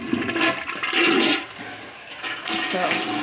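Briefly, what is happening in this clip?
Toilet flushing.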